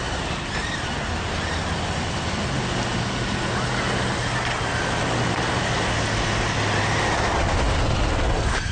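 Soft rubber squeegee dragged across asphalt, spreading wet acrylic resurfacer with a steady scraping swish that grows louder about seven seconds in as it comes close. A steady low hum runs underneath.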